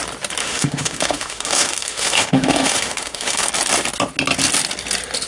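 Clear plastic figure packaging being handled: irregular crinkling and crackling of thin plastic, with sharp clicks now and then.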